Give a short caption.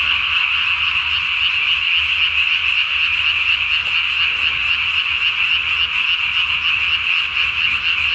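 A dense chorus of many frogs calling all at once without a break: males calling for mates in the spawning season.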